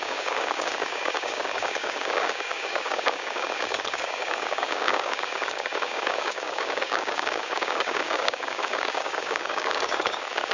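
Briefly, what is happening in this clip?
Handling sounds from unpacking a rack.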